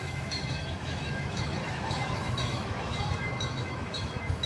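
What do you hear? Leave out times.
Small train-themed family roller coaster's train rolling along its track with a steady rumble.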